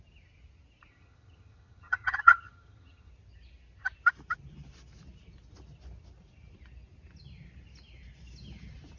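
Wild turkey tom gobbling: a loud rapid rattling gobble about two seconds in, then a shorter burst of three sharp notes about two seconds later.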